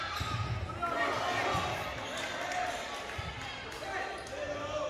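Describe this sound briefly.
Volleyball being served and struck several times in a gym, with sharp smacks of the ball and short high squeaks of sneakers on the hardwood floor.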